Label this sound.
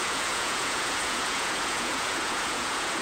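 water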